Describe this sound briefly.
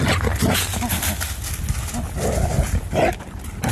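A young dog running zoomies through dry leaf litter, its paws crunching and scuffling the leaves in quick irregular strokes, with the dog's breathing and grunts now and then. A steady low rumble runs underneath.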